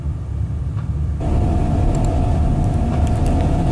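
Background noise of an open broadcast audio line with no one speaking: a steady low rumble, joined about one and a half seconds in by a sudden rise in hiss and a steady mid-pitched hum.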